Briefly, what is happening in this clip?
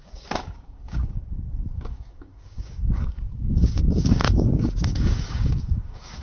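Handling noise from a handheld phone being moved around: irregular clicks and knocks.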